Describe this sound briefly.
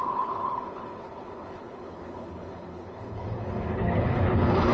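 Film soundtrack.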